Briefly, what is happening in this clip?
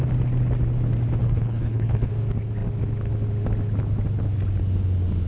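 Motorcycle engine running at a steady cruise under a constant rush of wind noise, heard from a camera on the moving bike.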